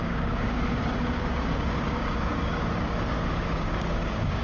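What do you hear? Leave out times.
Heavy lorries hauling wind-turbine blades pass slowly, their diesel engines running under a steady hiss of tyres on a wet road.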